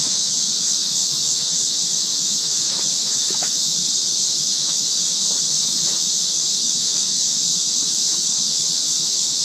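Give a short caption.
Cicadas droning in a steady, high-pitched chorus with a fast pulsing buzz, and a few faint clicks.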